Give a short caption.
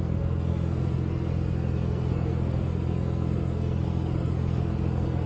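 A wooden riverboat's inboard engine running at a steady cruising speed, an even drone heard from the deck.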